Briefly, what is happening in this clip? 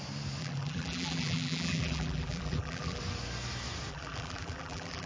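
Passing road traffic, a car and a motorcycle.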